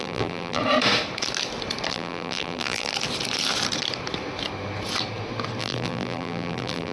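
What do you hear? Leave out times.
Foil trading-card pack being torn open and its wrapper crinkled.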